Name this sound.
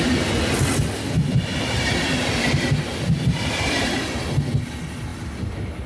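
train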